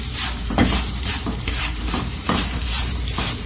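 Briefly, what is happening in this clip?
Jaggery melting in ghee in a nonstick pan on low heat, sizzling and crackling while a wooden spatula stirs and scrapes it round the pan.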